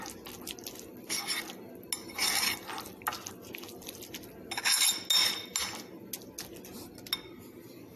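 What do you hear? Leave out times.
Metal cutlery clinking and scraping against a ceramic bowl in irregular short clicks, with louder clusters of clinks at a few points, over a steady low hum.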